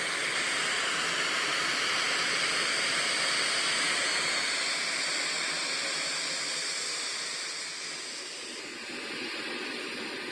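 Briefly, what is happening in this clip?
Boeing 737-800's CFM56 turbofan engines at taxi power: a steady jet whine over a loud rush of air.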